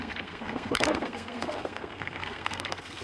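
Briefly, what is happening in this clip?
Bicycle rolling downhill on a gravel and dirt forest track, heard from a camera mounted on the bike: tyres crunching on gravel, the bike rattling over bumps, and wind buffeting the microphone in irregular swells.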